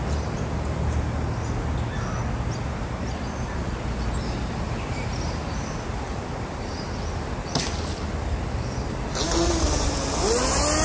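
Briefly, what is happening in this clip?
Radio-controlled speed boat's motor running out on the water.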